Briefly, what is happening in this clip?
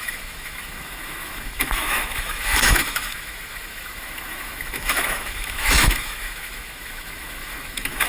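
Double scull being rowed at a steady, low stroke rate.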